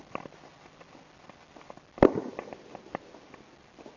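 Fireworks popping and crackling: a few small pops early on, then a sharp crack a little past two seconds in, followed by a quick run of smaller pops.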